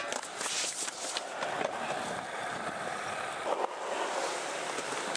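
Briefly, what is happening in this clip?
Skateboard wheels rolling on concrete, with sharp board clacks and knocks from tricks.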